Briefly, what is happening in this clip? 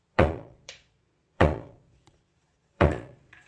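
A hammer knocking nails into wood. There are about eight sharp blows.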